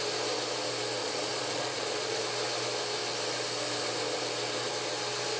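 Belt grinder running steadily, its motor and abrasive belt giving an even whir with a held hum, as the back of a Ruger 10/22 bolt is rounded on it.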